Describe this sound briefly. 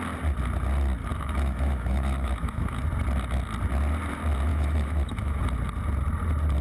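Dirt bike engine running and revving as it rides over a sandy motocross track, with heavy wind rumble on the bike-mounted camera's microphone.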